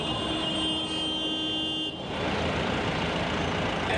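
A truck's horn sounding one long steady note that stops sharply about two seconds in, leaving the truck's engine and road noise.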